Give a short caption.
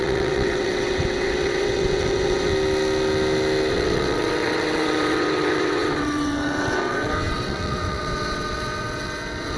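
Nitro glow-engined RC helicopter (JR Vibe 55 with an O.S. engine) flying.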